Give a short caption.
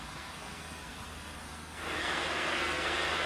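Diesel engine of a TFC DH2 railcar running steadily, with a low hum.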